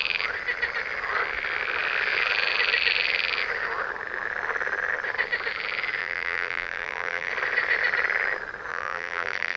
Krugteich, Kiel, Deutschland - Frog concert
Hundreds of frogs in a pond ribbit loudly at night. Zoom F4 recorder, Røde NTG2, Blimp and DeadWombat windshield.
Kiel, Germany, 18 June